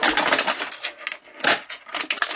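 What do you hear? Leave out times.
Clear plastic blister packaging crackling and clicking as a diecast model truck is taken out of it.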